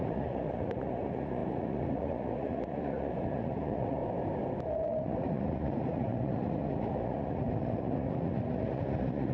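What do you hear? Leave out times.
Passenger train running along the line, heard from an open carriage window: a loud, steady rumble of wheels on the rails mixed with rushing air.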